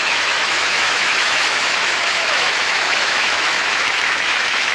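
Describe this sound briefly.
Television studio audience applauding steadily.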